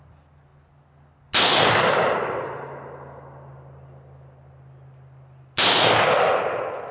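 Two single shots from an AR-15 rifle, about four seconds apart, each followed by a long echo that dies away.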